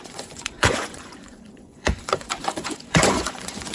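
Axe chopping at the edge of a hole in thin ice over water: three main sharp blows about a second apart, the last the loudest, with a few lighter knocks between them.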